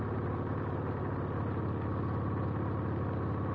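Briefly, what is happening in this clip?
Cruiser motorcycle engine running steadily under way, with road and wind noise.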